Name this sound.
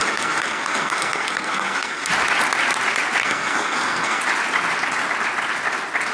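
audience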